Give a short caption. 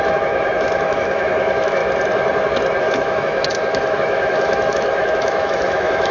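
LGB G-scale model train's electric motor and gearing whirring steadily as it runs along the track, a steady whine under the running noise, with scattered light clicks.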